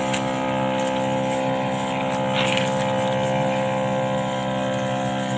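Small electric pump of a battery-powered knapsack sprayer running with a steady hum while it sprays. A short click comes just at the start.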